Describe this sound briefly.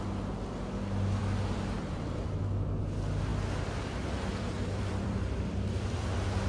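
Ocean waves and wind washing steadily, with a low, steady hum or drone underneath.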